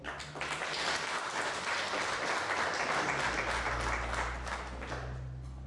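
Audience applauding, starting about a third of half a second in and dying away toward the end.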